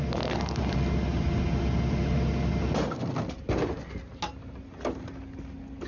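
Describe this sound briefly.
A steady low rumble.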